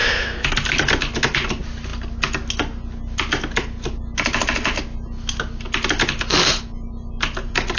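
Computer keyboard typing: quick runs of keystrokes broken by short pauses.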